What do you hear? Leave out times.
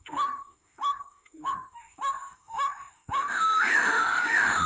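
Barred rail (tikling) calls.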